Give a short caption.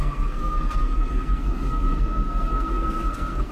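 Electric pallet jack working.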